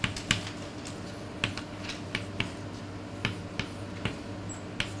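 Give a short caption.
Chalk on a blackboard.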